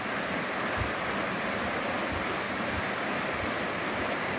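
Mountain stream rushing over rocks: a steady hiss of running water, with a faint high pulsing about twice a second over it.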